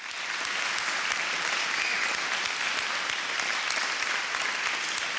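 Audience applauding: dense, steady clapping that comes in abruptly just after the start.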